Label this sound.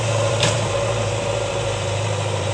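backhoe loader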